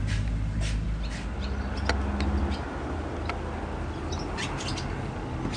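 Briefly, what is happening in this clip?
Barn swallows chirping.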